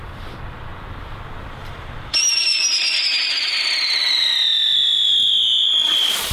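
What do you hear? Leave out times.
Funke Tornado-Wirbel spinner firework.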